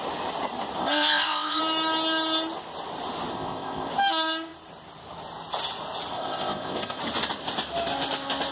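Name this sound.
train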